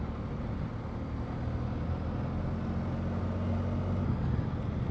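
BMW R1250 GS Adventure's boxer-twin engine running at low road speed, a steady low hum with road and wind noise. The hum grows a little stronger about two seconds in and eases again near the end.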